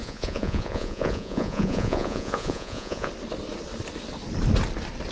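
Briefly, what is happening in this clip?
Mountain bike rolling fast down a rough dirt trail: tyres crunching over dirt and stones while the bike rattles and knocks on the bumps.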